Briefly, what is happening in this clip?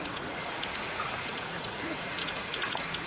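Steady high-pitched drone of forest insects, with scattered faint clicks over it.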